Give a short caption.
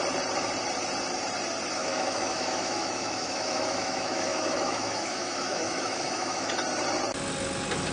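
Diesel engines of a JCB 3DX backhoe loader and a farm tractor running steadily as the backhoe loads earth into the trolley.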